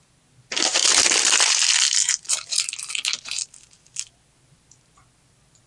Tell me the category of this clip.
Sound effects > Human sounds and actions